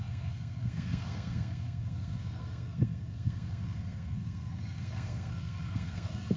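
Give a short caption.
Steady low rumble of ship engines from a large container ship and its tug.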